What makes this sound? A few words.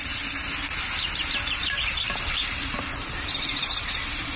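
frying food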